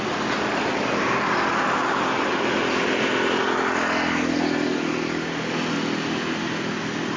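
A motor vehicle passing by. Its engine noise swells to a peak about four seconds in, then fades.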